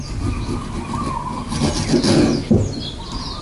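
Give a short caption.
Birds chirping.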